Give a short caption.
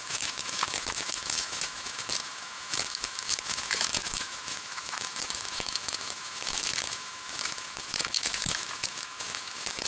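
A thin template sheet crinkling and rustling as it is handled and marked on a steel workbench, with scattered sharp ticks and crackles.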